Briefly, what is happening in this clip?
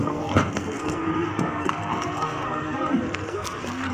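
Cattle mooing.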